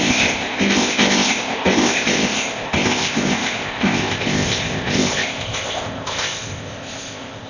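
Passenger train coaches rolling past, wheels clattering over rail joints in a steady rhythm of about one knock a second, fading as the train moves away.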